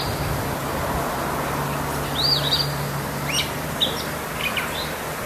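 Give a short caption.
Wild birds chirping and singing, many short high calls one after another.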